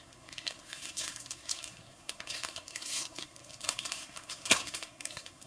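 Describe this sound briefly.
Foil wrapper of a trading-card pack being torn open and crinkled by hand: a run of crackles.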